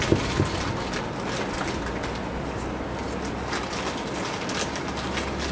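Graffiti-removal wipe rubbing over a glossy fibreglass seat, a run of short, irregular scuffing strokes with two light knocks under half a second in, over a low steady background rumble.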